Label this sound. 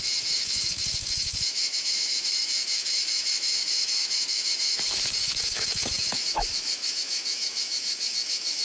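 insect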